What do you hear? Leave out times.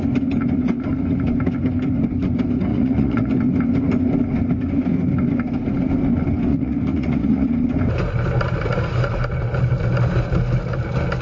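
Steady rumble of a slow-moving steam locomotive's running gear and wheels on the rails, heard from low on its frame, with no clear exhaust beat.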